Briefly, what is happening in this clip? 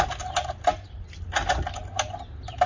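Old outboard motor being pull-started by hand: a series of about seven pulls on the recoil starter cord, each a brief rasping crank.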